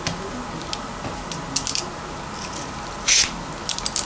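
Raw vegetable being shaved into thin slices with a peeler over a wooden cutting board: a few short, crisp scrapes, the loudest about three seconds in, then a quick run of small ones near the end.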